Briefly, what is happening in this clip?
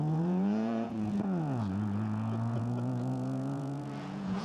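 Rally car engine under hard acceleration, climbing in pitch and dropping back at each of several quick gearshifts.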